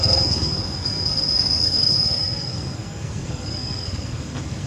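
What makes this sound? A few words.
insect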